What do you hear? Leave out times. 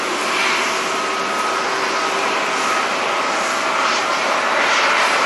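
British Airways Boeing 787 jet engines at takeoff power as the airliner rolls down the runway and climbs away: a steady, loud jet roar with slowly rising tones running through it.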